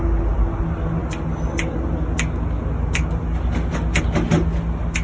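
About ten light, sharp clicks at irregular intervals, starting about half a second in, over a steady low hum.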